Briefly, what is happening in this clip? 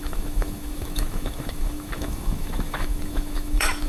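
Someone eating fried noodles: chewing, with cutlery clicking and scraping against a small bowl at irregular intervals.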